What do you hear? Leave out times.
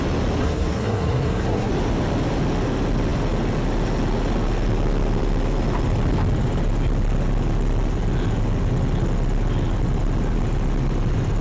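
Piper Cherokee's engine and propeller heard from inside the cabin, running low at reduced power on the landing roll.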